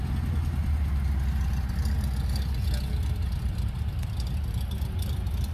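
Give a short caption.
Air-cooled Volkswagen flat-four engines running.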